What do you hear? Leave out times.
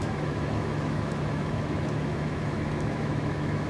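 A vehicle engine idling steadily, a constant low hum, with faint distant voices and a few sharp pops from a fully burning school bus.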